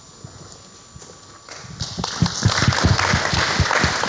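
Audience applause starting about two seconds in: a short round of clapping with separate claps audible, after a stretch of quiet room tone.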